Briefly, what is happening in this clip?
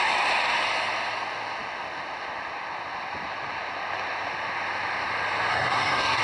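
Road traffic passing close by: two vehicles go by, each swelling in and fading away.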